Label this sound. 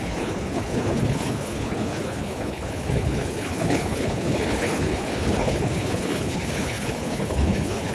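wind and surf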